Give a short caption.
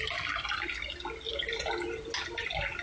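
Tap water running and trickling into a small fish pond, with dripping and small splashes at the surface.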